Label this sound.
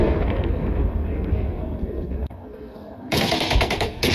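gunfire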